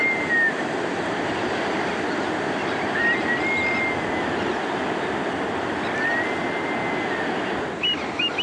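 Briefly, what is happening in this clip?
Ocean surf breaking, a steady rushing wash.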